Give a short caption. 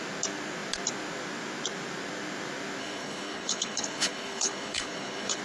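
Computer mouse clicking: about a dozen sharp single clicks at irregular intervals, some in quick pairs, over a faint steady background hum.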